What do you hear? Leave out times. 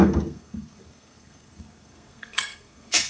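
Full glass beer bottles handled on a table top: a string of sharp clinks as the bottles knock against each other, and several heavier thuds as bottles are set down.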